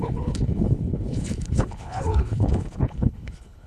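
Wind buffeting the microphone in an uneven low rumble, with a short whoop from a person that falls in pitch about two seconds in and a few sharp clicks.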